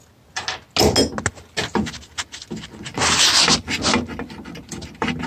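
Screwdriver and sheet-metal control box of a water feeder being handled: scattered light metallic clicks and knocks as screws are worked, with a short rustling scrape about halfway through.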